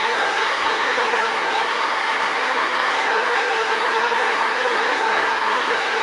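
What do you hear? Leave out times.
Steady hiss with a faint, constant hum: the background noise of a zoo webcam's microphone. The wrestling pandas make no distinct sound.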